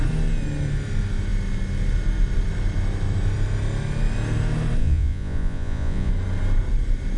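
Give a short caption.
2018 Audi RS4 Avant's 2.9-litre twin-turbo V6 engine and exhaust running under way, its pitch rising and falling with the throttle.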